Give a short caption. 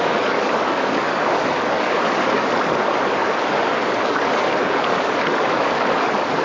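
Shallow stream running fast over rocks: a steady, unbroken rush and burble of water.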